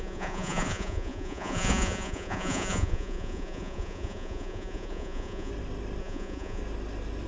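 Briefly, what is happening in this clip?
Industrial lockstitch sewing machine sewing a seam in cotton gingham fabric, its motor humming steadily, with several short runs of stitching.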